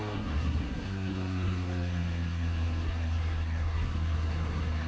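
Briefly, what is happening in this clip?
Sport motorcycle engine heard from on the bike at track speed, its pitch rising and falling with the throttle, with a few sudden steps in pitch as gears change. A steady rush of wind noise runs under it.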